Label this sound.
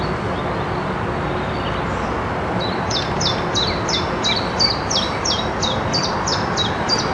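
songbird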